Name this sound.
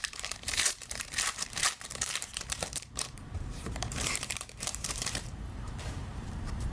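foil wrapper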